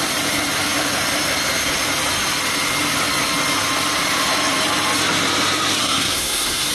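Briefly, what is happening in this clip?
Band sawmill running, its blade cutting through a teak log with a loud, steady mechanical noise.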